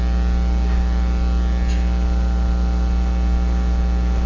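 Steady electrical mains hum with a buzzy series of higher overtones, unchanging throughout.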